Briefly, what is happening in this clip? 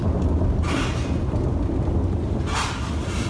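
Thunder rumbling low and continuously in a rainstorm.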